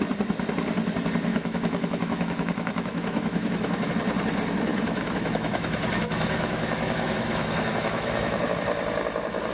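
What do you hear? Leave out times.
Two-bladed firefighting helicopter hovering low, its main rotor beating rapidly and steadily over a constant engine drone while it draws water up a snorkel hose into its belly tank.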